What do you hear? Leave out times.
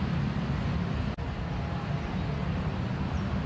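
Steady low background rumble, with a few brief dropouts.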